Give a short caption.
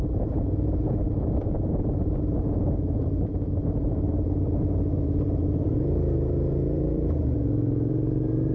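Motorcycle engine running at road speed under heavy wind rumble on the microphone.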